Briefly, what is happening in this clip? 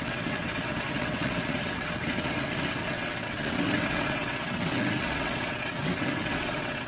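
Briggs & Stratton 26 hp V-twin lawn tractor engine running steadily, just started on choke at half throttle. This is its first run after a valve-guide repair.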